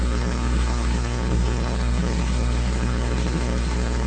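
Steady electrical hum, a low drone with many even overtones, holding at one level throughout.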